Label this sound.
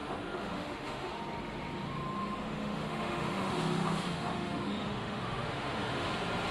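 traffic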